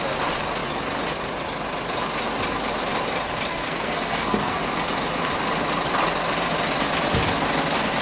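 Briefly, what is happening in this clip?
Classic Scania truck's diesel engine idling steadily.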